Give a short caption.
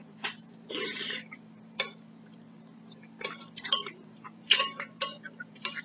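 Metal spoon clinking and scraping against a ceramic soup bowl in irregular bursts.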